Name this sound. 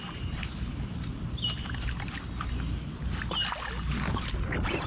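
bird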